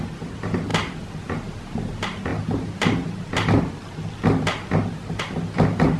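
Dry-erase marker writing on a whiteboard: a quiet, irregular run of short strokes and taps, several a second, as the letters are drawn.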